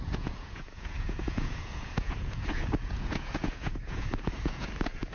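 Footsteps crunching and sliding in soft snow on a steep descent, with trekking poles planting, making a run of quick irregular crunches. Wind buffets the microphone with a low rumble.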